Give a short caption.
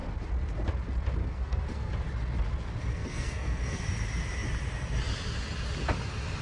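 Narrow-gauge steam train running.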